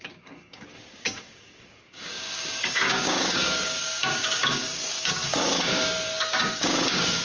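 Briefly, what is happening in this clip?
Pneumatic impact wrench running down the new U-bolt nuts that clamp the rear axle, lift block and leaf spring together.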